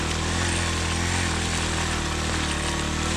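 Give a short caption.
Motorcycle engine running steadily under load, pulling up a climb on an unpaved mountain track.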